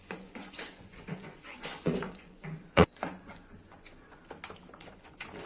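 A steel spoon stirring thick vegetable-laden appe batter in a bowl: wet stirring with scattered clicks and taps of the spoon against the bowl, and one sharp knock about three seconds in.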